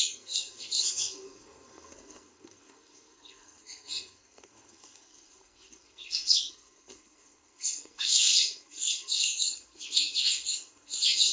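Pencil scratching on paper in short strokes: a few quick strokes at the start, scattered single strokes in the middle, then a fast run of strokes from about seven and a half seconds in.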